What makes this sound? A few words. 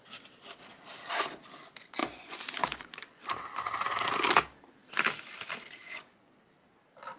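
electric screwdriver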